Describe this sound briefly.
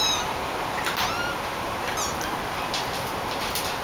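Young kittens mewing a few times in short, high-pitched cries, with scattered light clicks between them.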